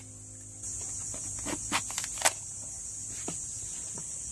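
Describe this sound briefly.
A husked coconut being cracked open.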